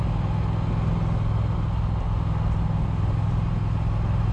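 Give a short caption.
Triumph motorcycle engine running steadily at road speed, with wind noise over the microphone of the rider's chest-mounted camera.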